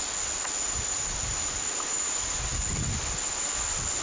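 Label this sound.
insect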